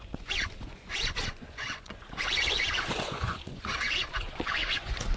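Hooked bass thrashing and splashing at the surface beside the boat while it is brought to the net, a series of irregular splashes with the longest run about two and a half seconds in.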